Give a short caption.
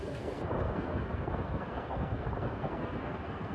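Wind buffeting a microphone held out of a moving passenger carriage's window, over the steady low rumble of the train running along the track.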